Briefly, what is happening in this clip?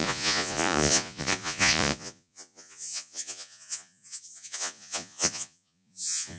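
Irregular scraping, crackling and clicks from a car's front driveshaft (cardan) area as the wheel is turned by hand to check the joint for play.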